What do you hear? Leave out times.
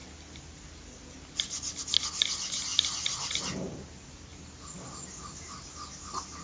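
A hand rubbing back and forth over the aluminium palm rests of a space grey 2020 MacBook Pro and a silver 2015 MacBook Air, in several short, faint bouts of quick strokes with pauses between. The two finishes sound different: the Pro's surface sounds as if it has a different kind of coating.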